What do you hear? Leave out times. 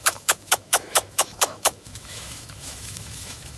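Hound puppy gnawing at a boot and its laces.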